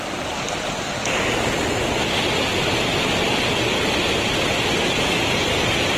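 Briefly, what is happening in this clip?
Floodwater rushing across a road and spilling over its edge.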